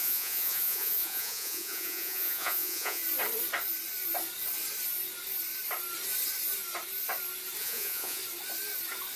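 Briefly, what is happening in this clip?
An angle grinder with a sanding disc runs against a wooden tabletop, giving a steady high hiss with a wavering whine.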